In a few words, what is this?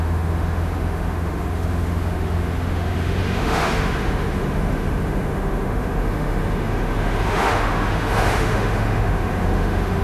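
car engine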